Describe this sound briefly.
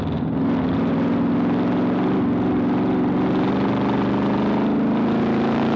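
Vintage modified race car's engine at racing speed, heard from inside the cockpit.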